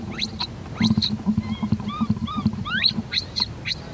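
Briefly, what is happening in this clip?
Baby macaque crying.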